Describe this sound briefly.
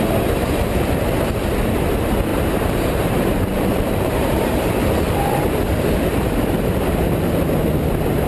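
Mitsubishi Lancer Evolution's turbocharged four-cylinder engine running hard on a rallycross run, its note rising and dipping with throttle and gear changes over a constant rush of wind and tyre noise on loose dirt.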